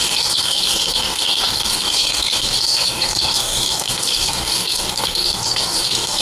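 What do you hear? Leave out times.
Whole milkfish deep-frying in hot oil in a wok: a steady sizzle full of fine crackles and small pops.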